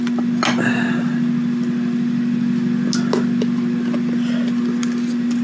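A steady low hum, with two sharp clicks, one about half a second in and one about three seconds in.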